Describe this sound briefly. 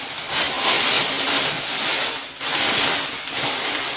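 Packing paper rustling and crinkling continuously as a boot is dug out of its box.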